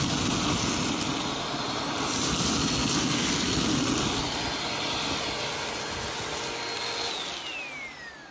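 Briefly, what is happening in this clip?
Bissell upright vacuum cleaner running, its hose sucking crushed food out of a plastic tub, with small bits clicking up the hose.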